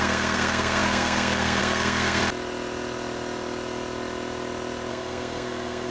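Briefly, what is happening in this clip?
Sportsman GEN1000i inverter generator running with a steady hum, heard in several spliced takes at different distances.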